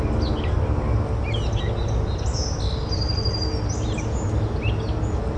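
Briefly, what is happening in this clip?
Birds chirping in many short, quick calls over a steady low rumble.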